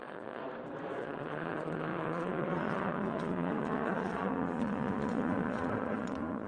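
A formation of aircraft flying past overhead. The engine noise swells to its loudest about five and a half seconds in, then begins to fade.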